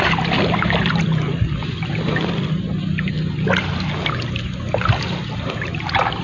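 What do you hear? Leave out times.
Water dripping and splashing in irregular small spatters as a wet nylon gill net with foam floats is paid out into the water, with the mesh and rope rustling.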